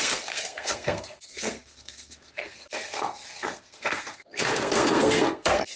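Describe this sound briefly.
Cloth rustling in irregular bursts as a head scarf is pulled and tied over the hair.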